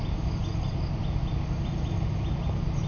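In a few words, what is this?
bird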